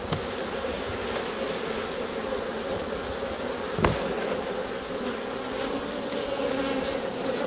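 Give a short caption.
Many honeybees humming steadily around an opened hive. A few sharp knocks stand out.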